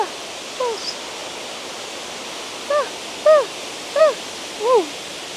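Steady rushing of a waterfall below, with six short pitched calls over it, each rising then falling in pitch: two early on, then four evenly spaced about two-thirds of a second apart.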